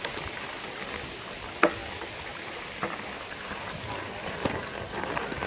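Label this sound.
stream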